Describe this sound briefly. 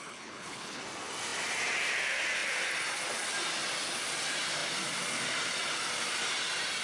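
Electric locomotive-hauled regional passenger train passing close.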